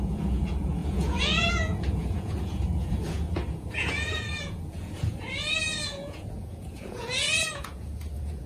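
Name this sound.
cat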